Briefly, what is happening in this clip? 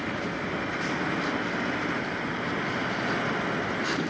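Kenworth semi trucks' diesel engines running as the rigs move slowly through the lot, a loud, continuous rumble.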